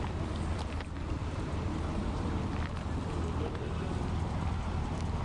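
Steady background noise of a city harbour at night: a low engine-like hum under a broad hiss, with a few faint clicks and a brief knock a little over four and a half seconds in.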